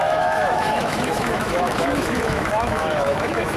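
Voices at an outdoor rally: indistinct speech over a public-address system and from the crowd, over steady outdoor background noise.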